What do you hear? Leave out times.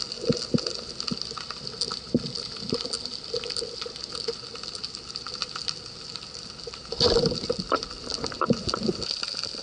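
Underwater sound of a speared fish being handled on a speargun shaft.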